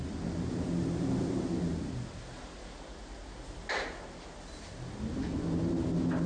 A haunting howling wind
field-recording, haunting, Howling, nature, wind